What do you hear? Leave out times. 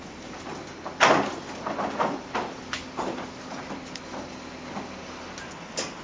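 Knocks and thuds of timber and scaffold boards as workers take apart a king-post timber roof truss.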